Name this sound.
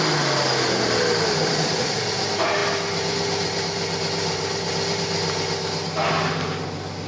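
truck engine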